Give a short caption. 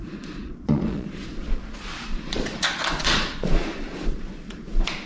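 Clicks and knocks of metal clipper blades being handled and picked out of a blade case.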